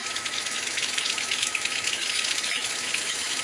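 Kitchen tap running a steady stream of warm water over the bristles of a makeup foundation brush to wet it, with a thin steady whistle in the flow; the water stops shortly before the end.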